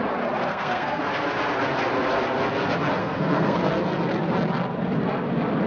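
F-15 Eagle fighter's twin jet engines at high power during a low demonstration pass and pull-up: a loud, steady jet roar with a rough, crackling edge.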